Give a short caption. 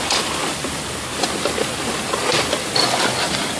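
Pet rats or mice moving in wood-shaving bedding: scattered small clicks and rustles.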